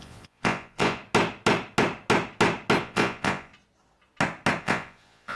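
Small hammer tapping on the workbench, about ten quick strikes at a little over three a second, each with a short ring, then a brief pause and three more taps.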